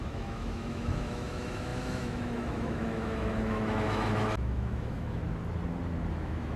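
A distant engine's droning hum over a steady low rumble, growing louder and slightly higher in pitch before cutting off suddenly a little past halfway.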